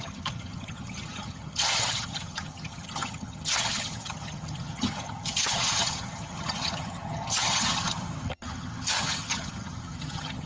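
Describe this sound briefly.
Water bailed out of a shallow pond with a plastic bucket.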